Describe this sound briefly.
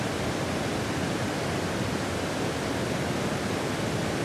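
Fukiware Falls on the Katashina River: a steady, unbroken rush of water pouring over a wide rock ledge, running at fairly low flow.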